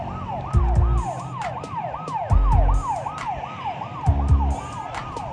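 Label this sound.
ambulance siren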